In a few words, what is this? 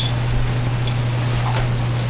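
dog claws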